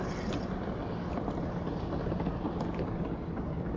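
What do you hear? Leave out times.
Steady low rumble of wind and water noise on open water, with a faint steady hum running underneath and a few faint small ticks.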